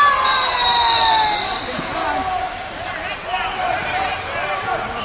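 Wrestling shoes squeaking on the mats in a large hall: many short squeaks, with voices in the background. A steady high tone sounds from about half a second to two seconds in.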